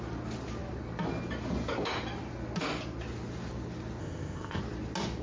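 Metal slotted spatula clinking and scraping against a frying pan as a quesadilla is pressed and shifted: a handful of short clinks, the loudest near the end, over a steady low hum.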